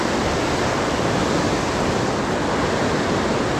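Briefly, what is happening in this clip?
Fast-flowing mountain river rushing past boulders.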